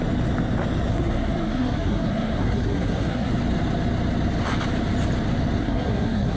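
Steady low hum of an idling engine, with a sharp click about four seconds in.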